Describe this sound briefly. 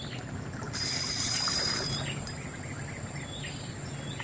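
Outdoor waterside ambience.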